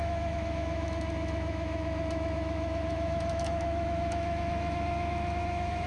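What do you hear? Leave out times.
Tow truck's winch pulling a stuck Ford F-150 out of sand: a steady mechanical whine over the low running hum of the tow truck's engine.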